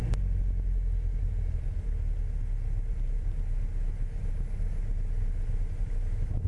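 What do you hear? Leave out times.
Single-engine light airplane's piston engine and propeller droning steadily, heard inside the cockpit.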